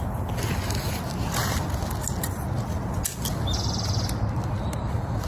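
Hand pruning shears snipping through small Japanese maple branches: a few sharp, spaced-out clicks, the loudest a little after two and a half seconds in, over a steady low background rumble.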